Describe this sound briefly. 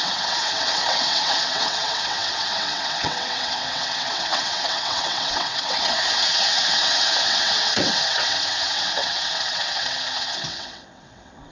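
A quick run of sharp kitchen taps and clicks.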